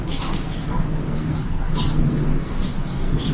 Unieszewo, Las-cichy - Calm forest